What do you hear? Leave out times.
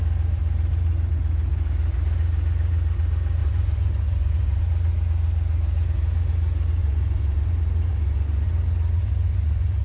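The 1955 Chevrolet 3100 pickup's 355-cubic-inch big-cam V8 idling steadily with a deep, even rumble.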